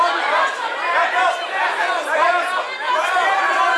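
Crowd of fight spectators shouting over one another, many voices at once, loud and continuous.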